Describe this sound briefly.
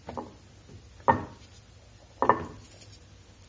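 A cube steak being pressed and patted into seasoned flour in a ceramic bowl by hand: four soft thuds, with light taps and clicks after them.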